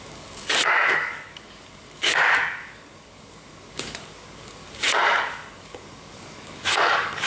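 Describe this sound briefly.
Kitchen knife cutting through a Korean radish onto a wooden cutting board: a few single, widely spaced cuts.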